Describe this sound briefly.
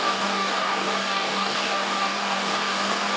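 Nutribullet blender combo running steadily in its pitcher, blending a smoothie with ice and almonds. It is a loud, constant motor whine with a rushing churn and no change in pitch.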